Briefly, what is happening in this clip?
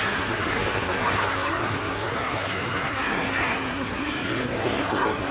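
Alco diesel locomotives, with one EMD unit in the consist, working under heavy load to lift a grain train up a grade.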